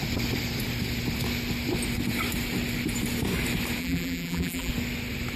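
Hoofbeats of a ridden paint horse on soft arena dirt: an irregular run of dull thumps, with a steady low hum under most of it.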